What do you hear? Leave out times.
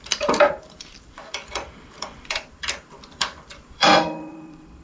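Hand tools and metal parts clinking: a run of light, irregular clicks.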